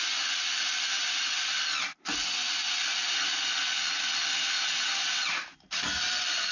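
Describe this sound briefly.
Cordless screwdriver driving screws into a metal bed frame.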